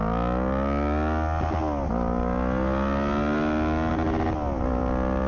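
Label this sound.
motorcycle engine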